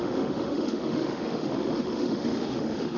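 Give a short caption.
Indian Railways passenger coach running along the track, heard from an open window: a steady rumble of wheels on rail mixed with rushing air.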